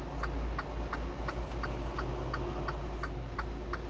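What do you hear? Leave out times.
Truck cab with the engine running steadily under a haze of rain and road noise.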